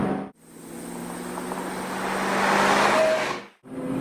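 2003 Ford Mustang Cobra's supercharged 4.6-litre V8 running at a steady pitch, with road and wind noise growing steadily louder over about three seconds. Brief dropouts to silence fall just after the start and near the end.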